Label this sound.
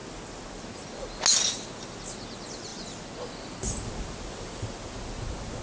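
golf shot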